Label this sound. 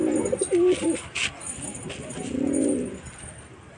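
pigeon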